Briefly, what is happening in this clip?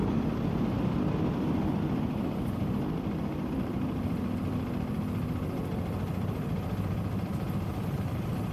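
KTM 390 Adventure's single-cylinder engine running low and steady in slow traffic.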